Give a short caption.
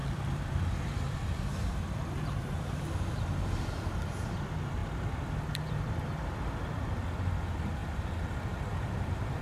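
Steady low rumble of motor vehicle noise, with a few faint clicks.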